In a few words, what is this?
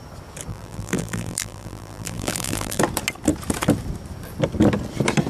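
fish handling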